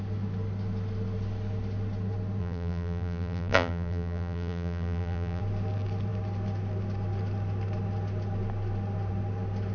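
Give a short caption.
Protherm Lynx 24 kW wall-mounted gas boiler running with a steady low hum.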